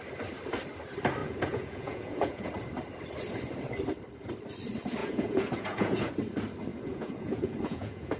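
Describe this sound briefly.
Wheels of a moving MEMU electric passenger train clattering over the track: many sharp, irregular clacks over a steady rumble, heard from the side of the running coach.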